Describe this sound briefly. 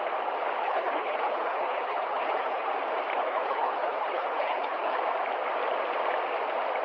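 Shallow stream running over rocks in small cascades: a steady, even rush of water.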